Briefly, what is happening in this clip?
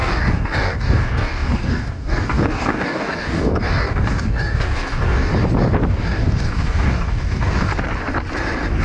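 Wind rushing over the microphone of a rider-mounted action camera as a downhill mountain bike runs fast down a dirt and gravel track. Tyres roll over the loose surface and the bike rattles over bumps, with frequent brief jolts in the noise.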